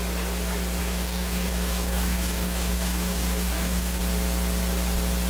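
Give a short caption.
Steady electrical mains hum from the sound system.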